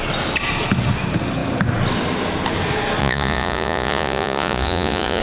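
Badminton rallies on several courts: sharp racket-on-shuttlecock hits every second or so, a couple of brief shoe squeaks on the court floor, and a steady echoing hall din.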